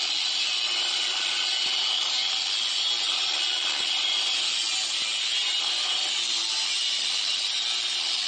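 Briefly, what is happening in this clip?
Angle grinder with a cutoff wheel running steadily as it scores and cuts a slot into a 2-inch aluminium tube.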